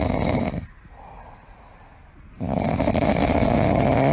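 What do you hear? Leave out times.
French bulldog puppy snoring.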